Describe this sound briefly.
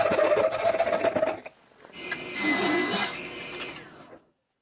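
A small file scrapes in rapid strokes in a slot of a plywood plate, beveling its sides.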